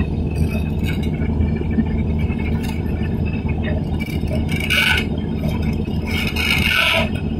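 Hyundai 350LC crawler excavator's diesel engine running as a steady low hum, with two short, louder higher-pitched sounds about four and a half and six and a half seconds in.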